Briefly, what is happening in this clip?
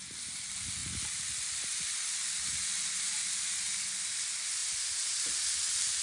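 Raw ground-beef burger patties sizzling on a preheated Camp Chef flat-top griddle as they are laid down one after another.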